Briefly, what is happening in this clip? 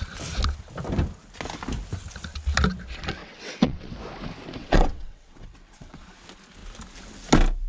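Irregular knocks, thumps and rustling as people climb into a car and settle gear, with camera handling noise.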